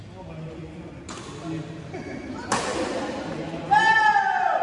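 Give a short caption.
Badminton rackets striking a shuttlecock in a rally.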